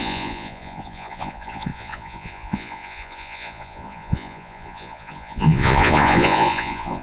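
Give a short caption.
Scuba diver breathing through a regulator underwater.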